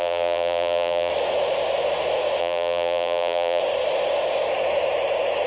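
Ham radio receiver hissing with steady, loud static on the ISS voice downlink between transmissions, with no station coming through.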